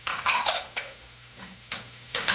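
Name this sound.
stirring pan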